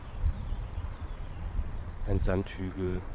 berlin, britzer damm: brücke - DOPAL: bridge across teltow canal
spoken words by hensch
Descriptions Of Places And Landscapes: april 29, 2010